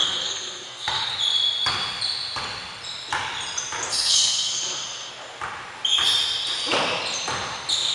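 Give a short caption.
A basketball bouncing on a hardwood gym floor, irregular thuds that echo in the large hall, mixed with many short high squeaks of sneakers on the wood as players run and cut.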